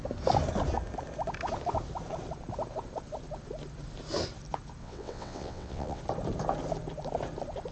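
Guinea pigs chewing hay: runs of quick, crisp crunching clicks, about seven a second, with rustling in the hay and paper bedding, loudest near the end.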